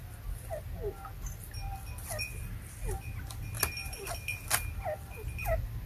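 Young francolins (teetar) giving faint, short downward-slurred peeps, one or two a second, with a few sharp clicks in the middle.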